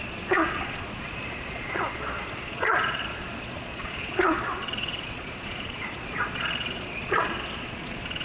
Nantou County, Taiwan - In the pool
Ecological pool, In the pool, Frogs chirping, Bird sounds
Zoom H2n MS+XY
19 April 2016, ~19:00